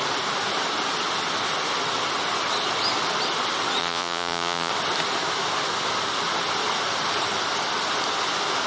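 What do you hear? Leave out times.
Light rain falling on leafy vegetation: a steady, even hiss.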